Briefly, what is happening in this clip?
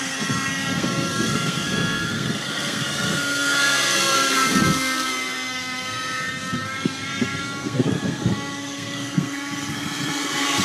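Thunder Tiger Raptor 50 nitro RC helicopter in flight: its glow engine and rotors whine steadily, sliding up and down in pitch and swelling louder and fading as it flies back and forth.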